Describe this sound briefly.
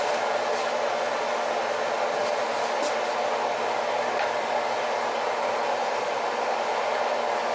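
An electric fan running with a steady whir and a low hum.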